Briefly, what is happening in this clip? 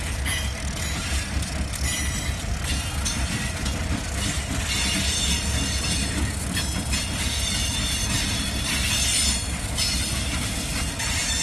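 Freight train rolling slowly past: the steady low rumble of the cars and diesel locomotives, with wheels clicking over the rails.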